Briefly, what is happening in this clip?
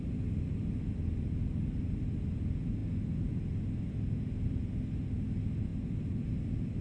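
Light aircraft's piston engine and propeller droning steadily in cruise, heard inside the cabin as a loud, even low drone with no change in pitch.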